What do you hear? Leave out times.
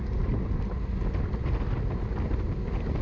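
Wind buffeting the microphone of a bike-mounted camera at about 25 mph in a racing pack: a loud, steady low rumble, with a few faint ticks above it.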